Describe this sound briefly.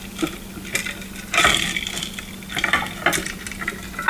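Silicone spatula stirring a thin egg-yolk, sugar and milk mixture in a glass bowl.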